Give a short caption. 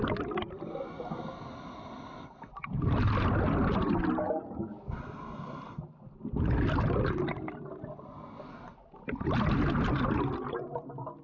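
A scuba diver breathing underwater.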